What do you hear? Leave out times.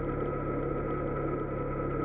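Polaris Sportsman 570 ATV's single-cylinder engine running under way.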